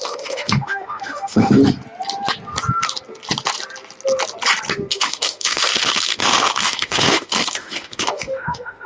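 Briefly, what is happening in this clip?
Foil wrappers of Bowman baseball card jumbo packs crinkling and tearing as the packs are handled and ripped open, in uneven bursts of rustling.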